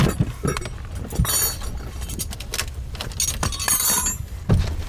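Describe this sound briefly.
Metal clinking and knocking of wrenches and a steel bracket being handled against a car's underside.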